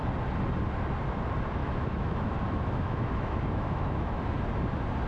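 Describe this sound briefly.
Steady road noise of a car driving through a road tunnel: an even rush of tyre and engine noise with no change in level and no distinct events.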